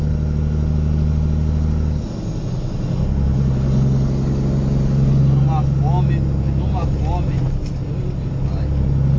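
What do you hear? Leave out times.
Semi truck's diesel engine droning steadily, heard from inside the cab while driving.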